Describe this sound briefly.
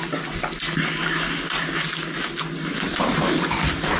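Close-up eating sounds: chewing with a hand mixing rice against a ceramic bowl, heard as scattered small clicks, taps and wet mouth noises.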